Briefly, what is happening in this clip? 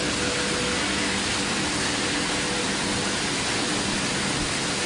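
Plastic recycling plant machinery running: a steady rushing noise with a constant low hum of a few held tones.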